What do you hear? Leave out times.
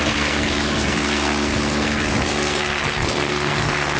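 Bell 47 helicopter lifting off and flying away: its piston engine and two-blade main rotor run steadily.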